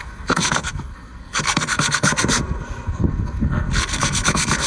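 A cord drawn rapidly back and forth against a large cooked lobster's shell, making fast rasping strokes in three quick spells, the longest near the end.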